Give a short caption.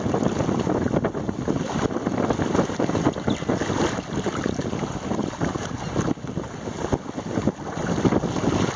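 Wind buffeting the microphone over the rush and splash of water along the hull of a small sailing dinghy driving through chop in a strong breeze.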